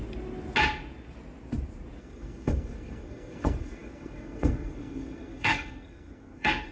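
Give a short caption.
Sesame seeds being pounded by hand with a pestle in a mortar.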